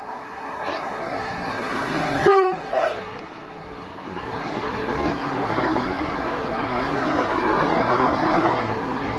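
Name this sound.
freight train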